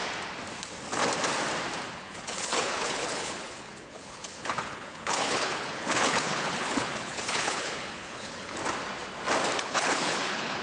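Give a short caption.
Aluminium roller shutter slats clattering and clacking against one another and the concrete floor as the rolled curtain is unrolled.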